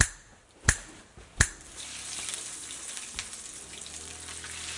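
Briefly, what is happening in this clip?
Cornflake-crumbed flathead fillets frying in hot oil in a pan.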